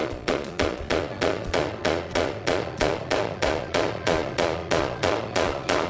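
A small hammer tapping a wooden batten against the frames of a model boat hull, with quick, even blows at about three a second.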